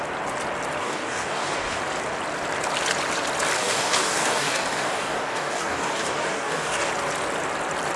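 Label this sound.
water lapping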